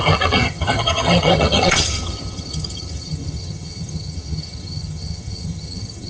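Geese honking, then a single sharp shot from a silenced scoped pellet rifle about one and a half seconds in; after it, only a steady cricket trill.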